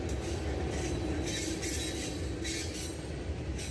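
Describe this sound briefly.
Norfolk Southern freight cars rolling past close by.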